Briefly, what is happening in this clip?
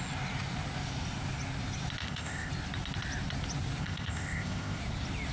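2200 hp ALCO diesel-electric locomotive PHA-20 running with a steady low rumble that grows slightly louder as it pulls the shuttle train slowly toward the camera. Scattered bird calls and a few clusters of sharp clicks are heard over it.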